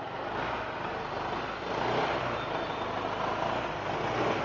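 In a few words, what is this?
scooter engine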